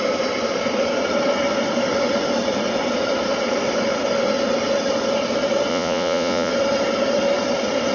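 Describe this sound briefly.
Home-made waste-oil burner running steadily.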